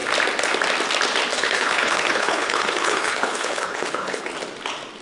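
Audience applauding: a crowd of clapping hands that starts all at once, holds for about four seconds, then dies away near the end.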